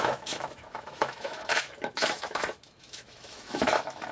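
Beads of a costume-jewellery necklace being handled, clicking and clinking against each other in an irregular run of small, hard knocks.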